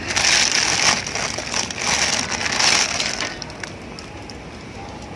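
Thin plastic bag crinkling and rustling as a hand rummages inside it, in several bursts that stop about two-thirds of the way through.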